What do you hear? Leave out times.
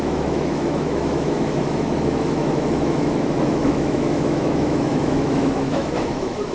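Diesel railcar pulling away from a station, heard from inside the car: the engine works under load and the running noise grows steadily louder as the train gathers speed.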